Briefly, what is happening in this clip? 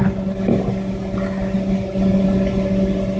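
Ham-and-cheese sandwich frying in butter in a skillet.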